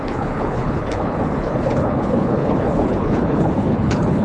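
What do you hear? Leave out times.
Wood fire burning in a fireplace: a steady low rush of flames with frequent sharp crackles and pops from the burning logs scattered throughout.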